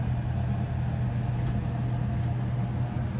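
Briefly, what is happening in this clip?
Steady low hum of an airliner cabin, the drone of its air conditioning and machinery, unchanging throughout.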